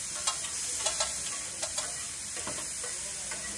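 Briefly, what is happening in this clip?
Chopped onion and tomato sizzling in oil on a large flat griddle, with a steady hiss.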